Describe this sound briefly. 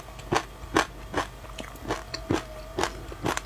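Close-miked chewing of raw sesame and anise seeds with passion fruit.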